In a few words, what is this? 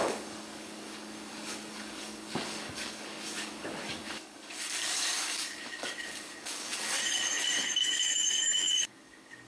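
household handling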